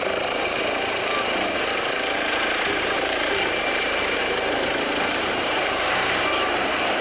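Air ambulance helicopter, a Eurocopter EC135 with an enclosed tail fan, lifting off with its turbines running and rotors turning at full speed. It makes a loud, steady rushing noise with a high turbine whine over it, and cuts off suddenly near the end.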